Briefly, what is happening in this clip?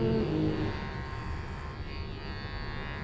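Cordless electric hair clipper buzzing steadily while shaving a head.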